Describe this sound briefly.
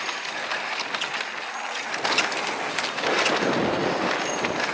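Electric mountain bike riding fast down a dirt trail.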